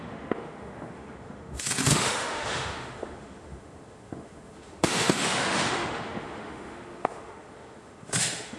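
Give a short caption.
Fireworks being fired in a show.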